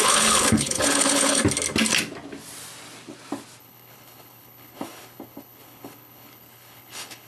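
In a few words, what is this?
sewing machine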